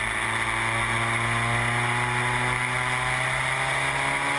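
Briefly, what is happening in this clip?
Onboard sound of a Van Diemen Formula Renault single-seater's engine running hard.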